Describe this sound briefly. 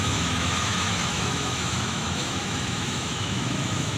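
Street traffic.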